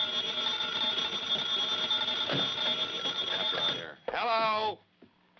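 Telephone bell ringing steadily, a continuous high rattling ring that stops about three and a half seconds in. Shortly after comes a brief, loud, voice-like call that falls in pitch.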